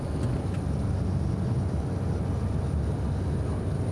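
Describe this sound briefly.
Cessna Caravan amphibian's single Pratt & Whitney PT6A turboprop engine and propeller running steadily in flight, heard from inside the cockpit as a loud, even low drone with a thin high whine over it.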